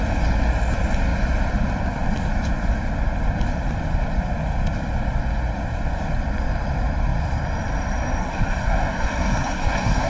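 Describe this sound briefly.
Street traffic ambience: cars passing on the road beside the pavement.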